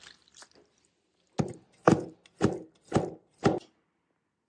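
Kitchen knife chopping on a wooden cutting board: five chops in a row, about two a second.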